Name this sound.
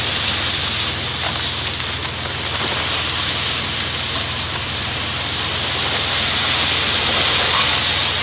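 soil pouring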